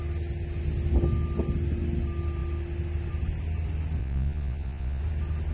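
Boeing 747-400F's four jet engines at takeoff power on the runway roll: a steady deep rumble with a steady humming tone.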